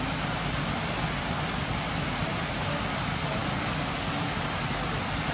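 Steady rush of water spilling over the rock ledges of a small garden cascade and splashing into the pond below.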